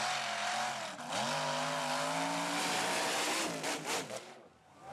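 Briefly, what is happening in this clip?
Mega mud truck engine revving hard at high rpm as the truck charges and launches into a water-filled pit. The engine pitch swings up and down.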